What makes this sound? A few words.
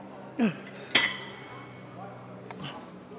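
weight stack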